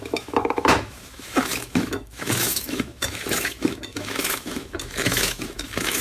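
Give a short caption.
Thick slime being pressed, kneaded and stretched by hand on a plate.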